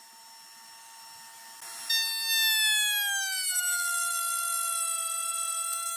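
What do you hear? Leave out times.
Table saw cutting slots in a board held upright in a sliding jig: two passes, each with a loud blade whine whose pitch sags as the blade bites the wood. Between passes the blade spins on more quietly, with a short louder blip as the jig is pulled back.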